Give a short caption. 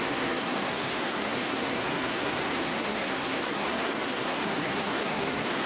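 Steady rush of white water pouring over a rocky cascade.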